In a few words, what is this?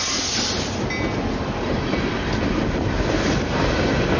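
train horn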